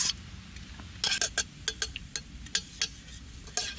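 Titanium camp cook pot being handled: about a dozen sharp metallic clinks and knocks, some ringing briefly.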